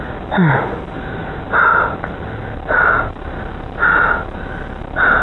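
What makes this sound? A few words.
breathing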